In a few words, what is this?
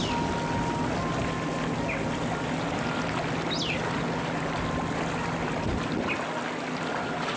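water lapping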